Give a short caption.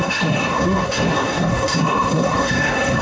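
Steam locomotive No. 475 rolling slowly past at close range, steam hissing.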